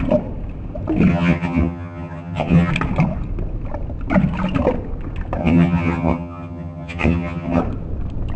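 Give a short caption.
A German shorthaired pointer lapping water from a stainless steel bowl.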